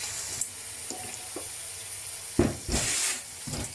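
Kitchen tap running steadily into a pot for soaking rice, with a few louder splashing bursts about two and a half seconds in.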